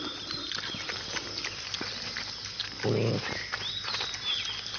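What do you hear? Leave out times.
Several puppies eating soft rice mash off newspaper: wet chewing, smacking and lapping clicks.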